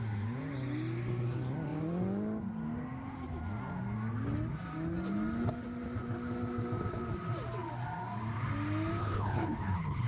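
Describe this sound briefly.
RB25 straight-six of a Nissan S14 drift car revving up and down over and over as it drifts, with the rear tyres skidding and squealing.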